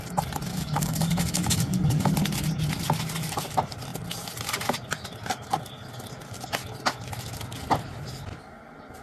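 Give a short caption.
A spoon stirring and creaming a thick butter mixture in a bowl: soft scraping with irregular sharp clicks as the spoon knocks against the bowl.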